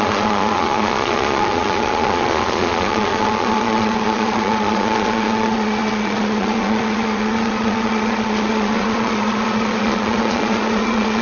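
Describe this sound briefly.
Seibu 2000 series field-chopper-controlled electric train running, heard from inside the motor car's cabin: the traction motors and gears hum in several tones that rise slowly in pitch as the train gains speed, over steady wheel and rail rumble.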